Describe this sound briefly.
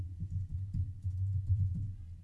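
Typing on a computer keyboard.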